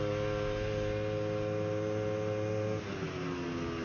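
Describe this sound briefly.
Polaris Colt's 250cc single-cylinder two-stroke engine running hard, its pitch rising and falling again and again as the throttle is worked.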